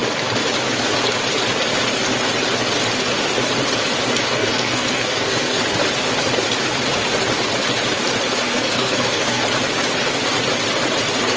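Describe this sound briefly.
A shallow stream running over rocks, a steady rush and babble of water that does not change.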